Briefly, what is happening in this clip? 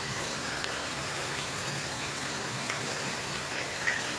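Steady rain falling on wet leaves and leaf litter, an even hiss with scattered sharper ticks of single drops.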